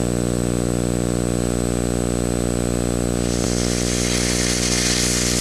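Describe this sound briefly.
A steady electrical hum made of many evenly spaced tones.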